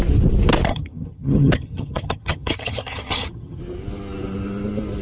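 A dirt bike crashing: the engine note drops away, then about ten sharp knocks and scrapes in quick succession as the bike and its mounted camera hit and tumble along the ground. A quieter steady low hum follows for the last couple of seconds.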